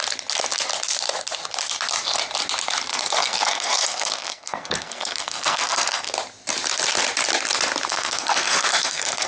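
Thin plastic snack packet crinkling and rustling as it is cut open across the top with scissors and handled, with short pauses about four and a half and about six and a half seconds in.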